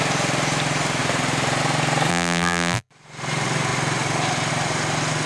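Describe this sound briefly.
Small ATV engine running steadily at low speed as the quad is ridden.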